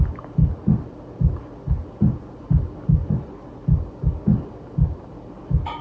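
A person chewing food close to the microphone, heard as dull, low thuds about two or three times a second, unevenly spaced.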